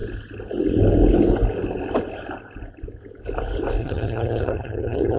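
Low, steady rumble inside an electric lorry's cab as it rolls slowly, with a few faint clicks and knocks; it drops away briefly about two and a half seconds in, then returns.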